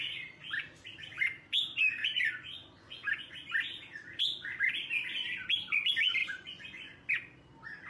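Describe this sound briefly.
Red-whiskered bulbul singing.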